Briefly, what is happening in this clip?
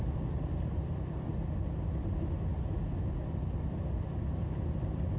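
Steady drone of a semi truck's diesel engine and tyres on a wet road at highway cruising speed, heard inside the cab, with an even low hum throughout.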